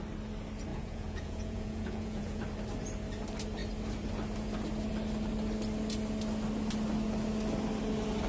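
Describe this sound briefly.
Diesel engines of heavy construction machinery (tracked excavators) idling.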